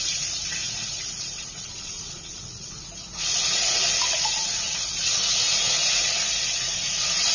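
Hot oil sizzling as peeled boiled eggs are dropped into it to fry, the sizzle growing louder about three and five seconds in as more eggs go in.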